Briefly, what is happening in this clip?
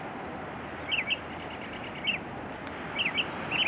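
American robin chirping.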